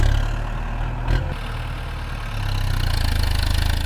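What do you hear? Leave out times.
Kubota M108S tractor's four-cylinder diesel engine running hard at high revs while pulling a loaded trailer through soft, rain-soaked mud.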